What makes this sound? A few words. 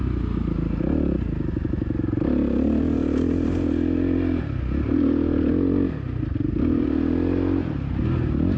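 dirt bike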